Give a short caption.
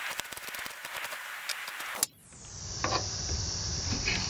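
Camp cooking: a knife chopping green beans on a wooden board.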